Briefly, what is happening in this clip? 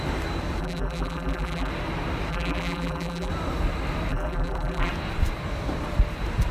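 Factory machinery noise.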